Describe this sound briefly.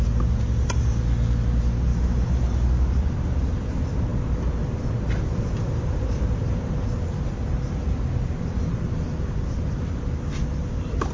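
Tennis rally on a clay court.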